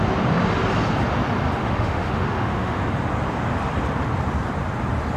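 Yamaha YZF-R1's crossplane-crank inline-four idling steadily through a Yoshimura slip-on exhaust, with no revving.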